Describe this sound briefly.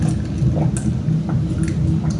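Mouth sounds of someone drinking from a glass and eating: small scattered clicks and swallows over a steady low hum.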